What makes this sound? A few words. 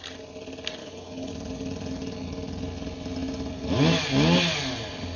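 scooter engine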